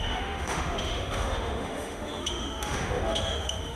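Sports shoes squeaking repeatedly in short bursts on a wooden gym floor, with sharp racket-on-shuttlecock strikes, in a large echoing sports hall with voices chattering around.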